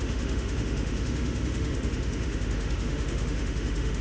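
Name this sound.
boat engine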